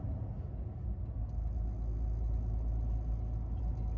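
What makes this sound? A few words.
truck engine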